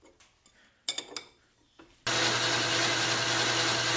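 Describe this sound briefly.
Metal lathe running steadily during single-point thread cutting, in two runs.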